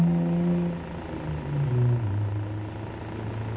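Truck's diesel engine running, heard from the cab. Its steady drone steps down in pitch about one and a half seconds in as the revs fall, then holds the lower note.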